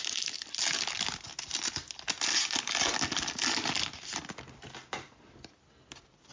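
Trading-card pack wrapper crinkling as it is handled, a dense crackle that thins out after about four and a half seconds into a few scattered clicks.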